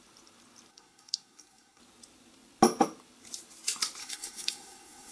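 Aftershave lotion bottle handled on a hard bathroom surface: one sharp clink-like knock with a brief ring a little past the middle, followed by a few light clicks and taps.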